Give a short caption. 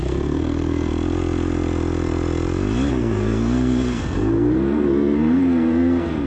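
KTM 250 XC-F dirt bike's single-cylinder four-stroke engine being ridden hard, revving up and dropping off again and again with throttle and gear changes.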